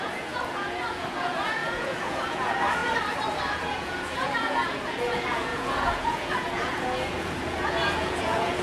Kaohsiung Station, Taiwan - Railway platforms